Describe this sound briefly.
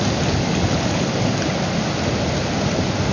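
Steady rush of a fast whitewater river running over boulders.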